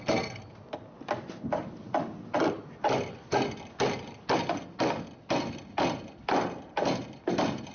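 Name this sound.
hammer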